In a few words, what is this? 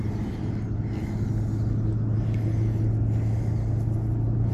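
engine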